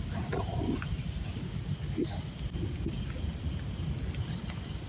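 Steady, high-pitched trill of crickets or other insects, with a few faint short taps and rustles about one, two and three seconds in.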